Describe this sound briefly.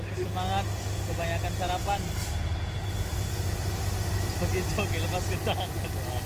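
Heavy diesel truck engine pulling steadily up a steep grade, a constant low drone.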